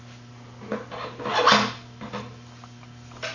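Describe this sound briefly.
Rotovac 360i quad cleaning head clacking and knocking as it is handled and screwed onto the machine's hub.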